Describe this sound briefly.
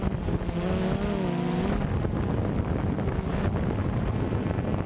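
DJI Phantom Vision 2+ quadcopter's four electric motors and propellers humming steadily, heard close up from the drone's own camera, with wind buffeting the microphone.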